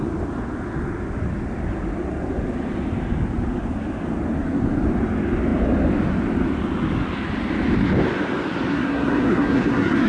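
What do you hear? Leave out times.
Four CFM56 turbofan engines of an Airbus A340-300 airliner climbing out overhead after takeoff.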